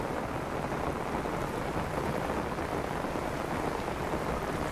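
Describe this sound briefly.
Heavy rain falling in a steady, loud downpour.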